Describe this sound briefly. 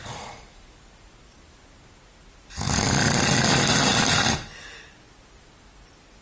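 A person snoring loudly in sleep.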